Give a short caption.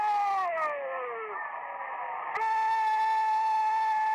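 A football commentator's long drawn-out goal shout in Spanish.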